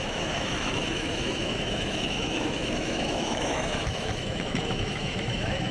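Model railway locomotive with an onboard camera running along the track: a steady running noise with a constant high whine, and a few sharp clicks about four to four and a half seconds in as the wheels cross pointwork.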